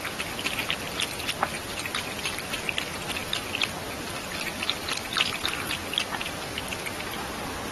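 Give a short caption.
Ragdoll cat lapping water from a plastic bowl: a fast, faint run of small wet ticks and splashes that goes quieter now and then, with a few sharper clicks.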